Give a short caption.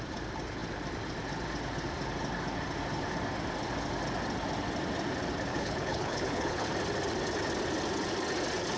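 Diesel locomotive engine running steadily as two coupled English Electric diesel locomotives roll slowly along the track.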